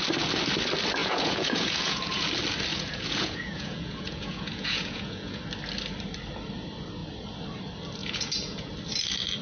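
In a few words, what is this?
plastic wrapping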